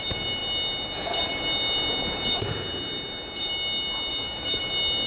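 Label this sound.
breakfall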